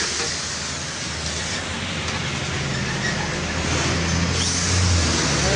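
Steady road traffic noise, with a motor vehicle's engine hum coming in about halfway through.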